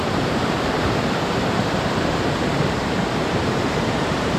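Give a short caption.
Kawasaki Versys 650 parallel-twin motorcycle being ridden, its engine running under steady wind rush on the camera microphone.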